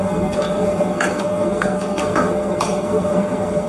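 Electric stand mixer running at a steady hum, its dough hook kneading pizza dough just after the salt has gone in. About five sharp clicks are spread over the middle two seconds.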